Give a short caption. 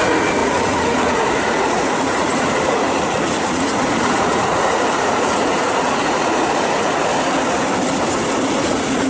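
Class 66 diesel locomotive passing at the head of a long freight train of covered wagons.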